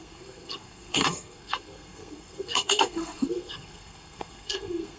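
About seven faint, sharp computer mouse clicks, scattered and irregular, the loudest about a second in and a close pair near three seconds.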